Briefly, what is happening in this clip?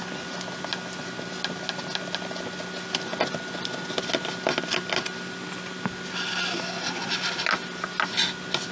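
Scattered small clicks and ticks of a screwdriver and plastic parts as a small screw is worked out of a pocket projector's plastic housing.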